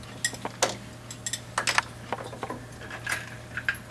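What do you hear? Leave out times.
Irregular small metallic clicks and clinks as the steel parts of a Falex lubricant tester are handled: the load arm is brought down over the freshly oiled test bearing. A steady low hum runs underneath.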